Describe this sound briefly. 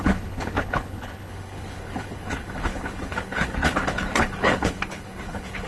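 A pet rat chewing in its sleep: irregular soft clicks and smacks of its teeth and mouth, coming in scattered clusters, over a faint steady low hum.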